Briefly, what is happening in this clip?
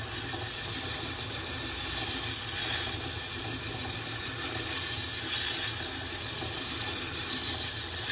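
Wood lathe spinning a birch goblet with sandpaper held against it: a steady rubbing hiss over the motor's hum.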